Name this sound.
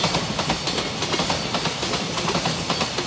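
freight train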